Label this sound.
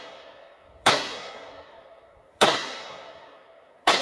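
rifle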